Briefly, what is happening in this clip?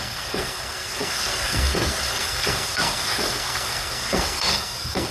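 Chicken and vegetables sizzling in a frying pan over a gas flame while a wooden spatula stirs and scrapes through them, with a few sharp clicks.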